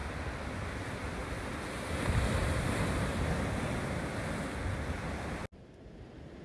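Ocean surf breaking and washing over shoreline rocks, with wind rumbling on the microphone. The sound cuts off suddenly near the end and drops to a much quieter wash.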